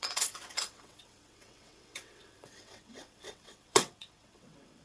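Stanley utility knife scoring along the break line of a small LED strip circuit board: a few short scrapes and light clicks, with one sharp click about three and a half seconds in.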